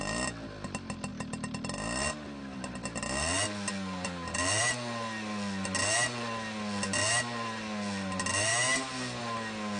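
Tomos A35 50cc two-stroke moped engine running through a Phantom RS aftermarket exhaust, revved with the rear wheel spinning free. It putters at idle, rises once slowly, then from about three seconds in gives about five quick revs, each rising and dropping back, roughly one a second.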